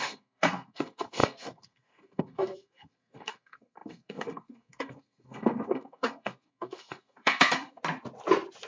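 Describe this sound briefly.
Cardboard trading card box being handled and opened.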